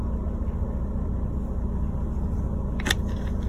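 Car engine idling, heard from inside the cabin as a steady low rumble, with a single sharp click about three seconds in.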